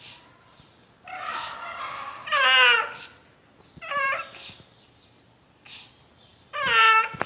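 Tabby cat giving three strange, drawn-out meowing calls, each sliding down in pitch: a long one with a rough start, a short one, then a loud one near the end. The owner finds the noises strange and suspects the cat is sick.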